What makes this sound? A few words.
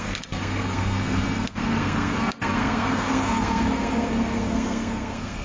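vehicle engine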